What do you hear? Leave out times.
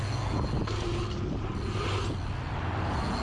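Wind rushing over a bike-mounted camera's microphone, with mountain bike tyres rolling over packed dirt jumps.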